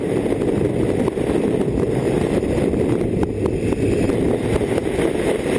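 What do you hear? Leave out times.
BMW K1600GT inline-six touring motorcycle under way: a steady rush of wind and road noise, with a low engine hum rising out of it at times.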